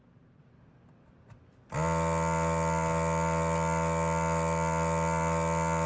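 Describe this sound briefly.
Hakko FR-301 desoldering gun's built-in vacuum pump running with a steady hum, drawing molten solder off a circuit board's pins.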